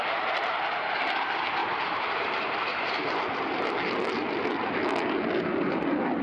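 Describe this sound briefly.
Loud, steady jet noise from an F/A-18 Hornet's twin General Electric F404 turbofan engines as the fighter flies overhead.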